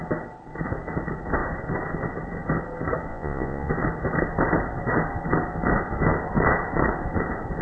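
Bulbuls' harsh, rattling 'rik' calls: an irregular run of dry clicks, loudest about two-thirds of the way in. These are the aggressive calls of a wild bird challenging a caged decoy.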